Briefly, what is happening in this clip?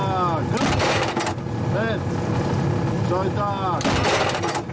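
A man's voice speaking over the steady running of an armoured combat vehicle's engine.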